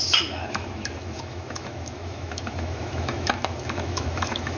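A metal spoon stirring and beating yogurt with spices in a glass bowl, making light, irregular clicks against the glass over a steady low hum.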